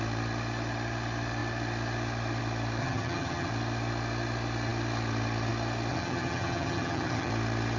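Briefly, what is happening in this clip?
A 22 hp Sonalika compact tractor's engine running steadily as it drives a rear-mounted rotary tiller through the soil.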